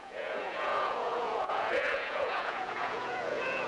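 Large crowd of spectators cheering and shouting, many voices at once, loud and sustained.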